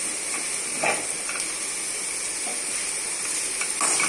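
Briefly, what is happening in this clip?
Potato masala frying with a steady sizzle in a metal kadai while a steel spoon stirs it.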